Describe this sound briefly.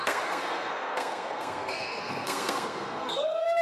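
Paddleball rally.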